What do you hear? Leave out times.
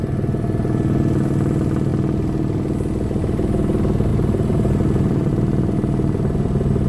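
Tour helicopter's turbine engine and rotor running steadily, heard from inside the cabin as the helicopter descends to land.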